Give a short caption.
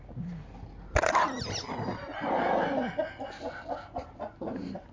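Rubber chicken squeaky toy squawking as a poodle bites and shakes it.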